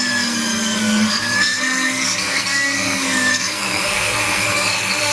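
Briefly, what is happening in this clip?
Handheld rotary tool grinding burnt fiberglass out of a guitar amplifier's circuit board. Its motor whine wavers and sags in pitch as the bit bites.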